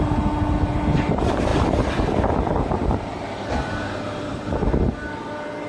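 Hydraulic shearing machine running: a steady motor hum, with a louder stretch of rushing, rattling noise over the first few seconds and a short burst about five seconds in.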